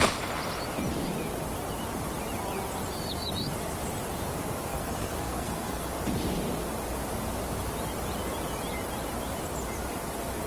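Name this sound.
gunshot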